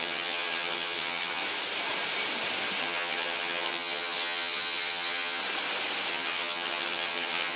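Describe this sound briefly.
Inline pail filling and lidding machine running, a steady mechanical din of the slat-chain conveyor and lidding station as pails are carried through and lidded.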